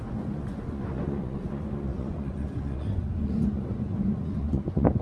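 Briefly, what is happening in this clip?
Steady rumble of a moving commuter train heard from inside the passenger car.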